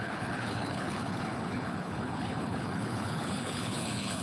Soundscapes > Urban
Every year there is an event where several thousand people ride their bicycles around the city. This is one of the locations I chose to record, on a downhill coming off of a bridge in downtown so there are various other city sounds as well.
bike, city, crowd, cycle, field-recording, freewheel, riding, urban, voices